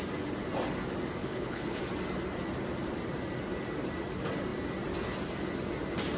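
Steady din of a rock wool slab conveyor and packing line running, with a thin steady whine and a few light knocks about half a second in, mid-way and near the end.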